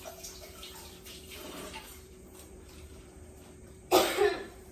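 A person coughs about four seconds in, two quick harsh bursts close together.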